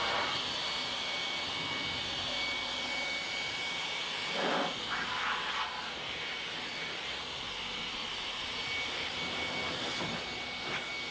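Handheld corded electric leaf blower (Bulle) running at full speed, a steady high whine over rushing air, blowing water off the wet bonnet of a freshly waxed car. The motor is switched off right at the end and its whine starts to fall.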